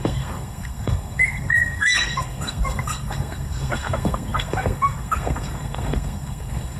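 Newborn Yorkshire terrier puppies squeaking and whimpering, high-pitched and short. The loudest cries come about two seconds in, softer squeaks follow a couple of seconds later, and small clicks and rustles run between them as the puppies nurse.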